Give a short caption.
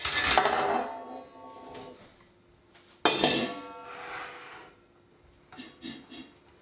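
Metal tart tin clanking and rattling against a wire cooling rack as a tart is pushed out of its fluted removable-bottom tin.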